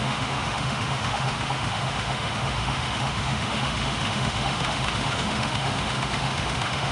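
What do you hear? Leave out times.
Home-built magnet reciprocating engine, its rocker arms and wheels driven by small 12 V electric motors, running steadily with a constant low mechanical hum.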